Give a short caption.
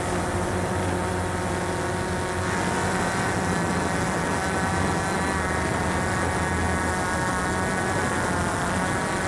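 Cheerson CX-20 quadcopter's electric motors and propellers whining steadily, heard close up from the camera on board.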